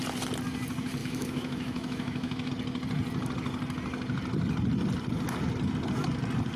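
A small engine drones steadily, with a low rumble that grows louder and rougher about four and a half seconds in.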